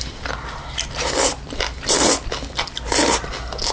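Close-miked eating sounds: chewing and slurping spicy noodles, with three louder noisy bursts, the longest about two seconds in.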